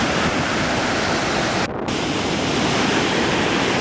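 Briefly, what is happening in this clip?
Sea surf and wind.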